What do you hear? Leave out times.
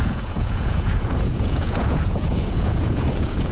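Wind buffeting the microphone of a handlebar-mounted action camera on a mountain bike riding a dirt trail, with the knobby tires crunching over the dirt and rattles and knocks from the bike over bumps.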